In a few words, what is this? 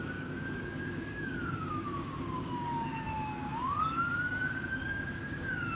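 train horn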